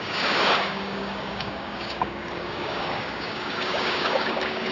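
Small waves washing onto a sandy shore with wind on the microphone, and a distant engine's steady hum joining about a second in.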